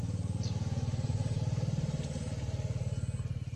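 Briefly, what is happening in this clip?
An engine passing by.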